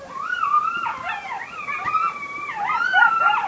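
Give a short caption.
A group of coyotes howling, many voices overlapping in quick rising and falling calls.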